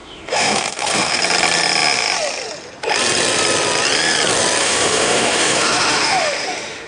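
Battery-powered Milwaukee M18 Fuel string trimmer (QUIK-LOK trimmer attachment on the power head) being triggered twice: the motor and line head whir up to speed, run for a couple of seconds each time, and wind down, the second run longer, its pitch rising then falling away near the end.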